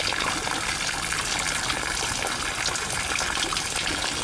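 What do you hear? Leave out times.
Water gushing and splashing through a clear acrylic flow-test tank, with a constant crackle of small splashes.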